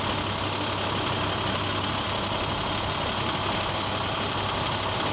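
Fire-rescue ambulance truck's engine idling steadily.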